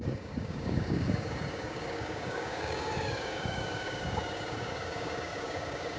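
A steady vehicle engine running while moving, with wind rumbling on the microphone. It starts suddenly just after the beginning.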